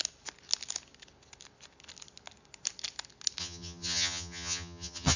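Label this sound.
plastic wrap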